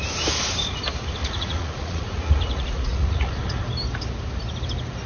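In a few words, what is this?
rustling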